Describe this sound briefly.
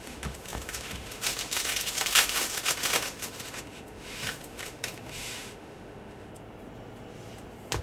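Foil trading-card pack (Panini Prizm basketball) torn open and crinkled by hand.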